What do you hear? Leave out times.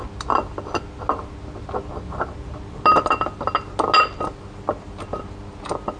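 Irregular metallic clinks and taps, in scattered clusters: a metal hand tool knocking against engine pulleys and brackets, each hit with a short ring.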